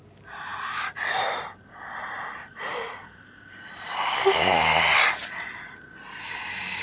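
A woman breathing hard in a series of uneven, noisy gasps, the longest and loudest about four seconds in.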